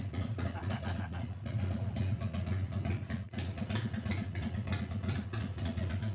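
Air-cooled V-twin engine of a custom chopper idling steadily and loudly, with an even, fast pulsing beat.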